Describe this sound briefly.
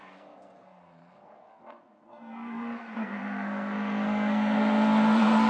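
Rally cars passing one at a time at full speed, engines at high revs, the pitch climbing and dropping through gear changes and lifts off the throttle.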